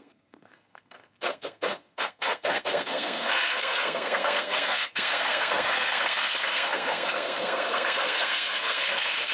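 Compressed air hissing from a hand-held air gun on an air hose: a few short blasts about one and a half seconds in, then a steady hiss with one brief break.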